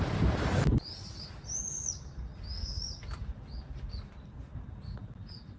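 Wind buffeting the microphone, which cuts off abruptly about half a second in. Then a bird chirping repeatedly in short, high notes, clustered in the middle and growing fainter toward the end, over quiet outdoor background.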